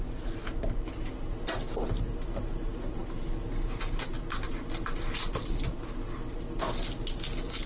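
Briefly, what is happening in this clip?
Cardboard of a Panini football card hobby box being handled and opened by hand: scattered sharp knocks, taps and scrapes as it is set down and its lid worked open and lifted off, over a steady low hum.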